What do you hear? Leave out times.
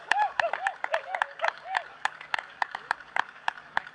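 Steady hand clapping close to the microphone.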